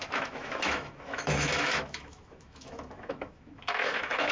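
Anchor chain and rope clanking and rattling against the aluminium bow locker of a boat as they are pulled out by hand, in a few irregular bursts, the loudest about one and a half seconds in and another near the end.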